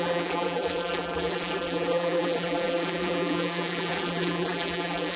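A steady hum of several held low tones that does not change, over an even rushing hiss of stream water running down rocky cascades into a pool.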